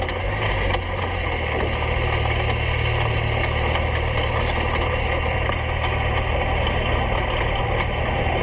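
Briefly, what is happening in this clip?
Yamaha YXZ1000R three-cylinder engine running steadily as the side-by-side drives over a rough dirt trail, with scattered clicks and knocks from gravel and the bodywork.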